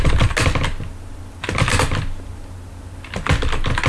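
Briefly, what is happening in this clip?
Computer keyboard typing: irregular keystrokes in short runs with pauses, over a low steady hum.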